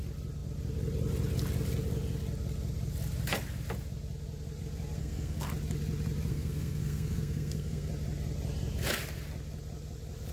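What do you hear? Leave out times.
Dry, dead palm fronds crackling and scraping as they are handled, with many sharp crunches, over a truck engine idling steadily.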